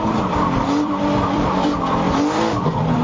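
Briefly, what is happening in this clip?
1000 hp Nissan R35 GT-R drift car heard from inside the cabin mid-drift: the engine's revs rise and fall again and again over continuous tyre squeal.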